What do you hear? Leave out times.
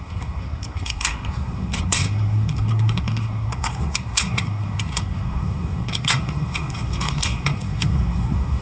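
Sharp plastic clicks from a shopping cart's coin-operated chain lock as a token is pushed into the slot and worked by hand: about five separate clicks.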